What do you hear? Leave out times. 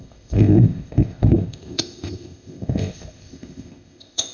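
Hands working a leather wrap on a wooden hiking stick, pulling lacing thread through and shifting the stick on a cutting mat: irregular rubbing, soft bumps and small clicks.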